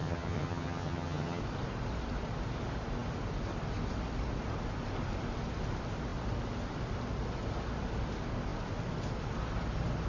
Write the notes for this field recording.
The rain was falling heavily in Bangkok on World Listening Day 2010. It slowed and then stopped. WLD